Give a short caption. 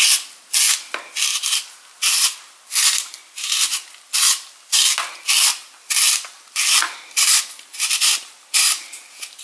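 Raw zucchini being twisted through a handheld hourglass spiralizer on its thick-noodle blade.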